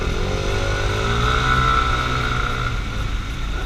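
A motor scooter's small engine passing by, its pitched hum swelling to its loudest about two seconds in and then fading away, over faint street traffic.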